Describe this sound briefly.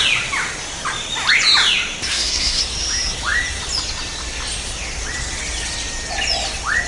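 Birds singing and calling: many quick chirps and falling notes.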